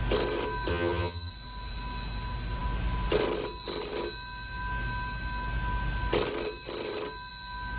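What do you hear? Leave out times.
Telephone ringing in the British double-ring pattern.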